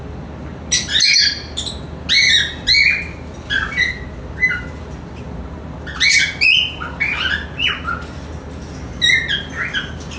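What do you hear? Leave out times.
A flock of cockatiels giving short chirping whistles and squawks in quick clusters.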